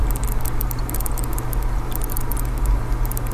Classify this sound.
Sound effects > Natural elements and explosions